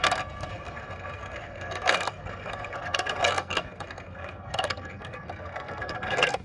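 Glass marbles rolling and circling around a plastic marble-run funnel with a steady whirring rattle, punctuated by sharp clacks as marbles knock together and drop through the hole into the track below.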